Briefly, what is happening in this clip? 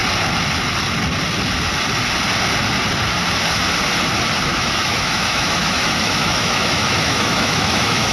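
John Deere S690i combine harvester running steadily while harvesting corn: a continuous drone of engine and threshing machinery that grows gradually louder as the machine comes closer.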